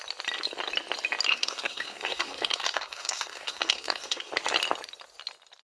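Rapid clattering of many small dominoes toppling one after another in a chain, a dense run of sharp clicks that thins out and fades near the end.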